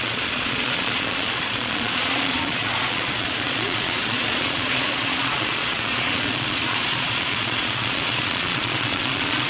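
A steady hiss at an even level, with a faint voice underneath.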